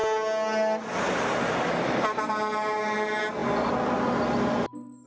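Semi-truck's air horn sounding two long blasts over the loud running and road noise of the truck driving past. The sound cuts off abruptly about four and a half seconds in.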